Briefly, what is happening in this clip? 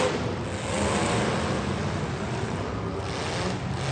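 Several demolition derby car engines revving up and down together, with a few knocks of impact in between.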